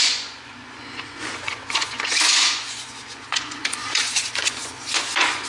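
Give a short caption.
Handling noise from a Crosman AK-47 BB rifle being turned over in the hands: irregular clicks, light knocks and short rubbing or scraping sounds of hands and fittings against the gun's body.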